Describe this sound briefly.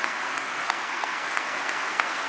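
A church congregation applauding.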